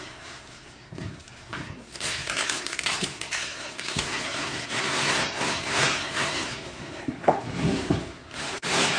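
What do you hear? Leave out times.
Clear plastic wrapping crinkling and rustling as it is pulled off an infant car seat by hand.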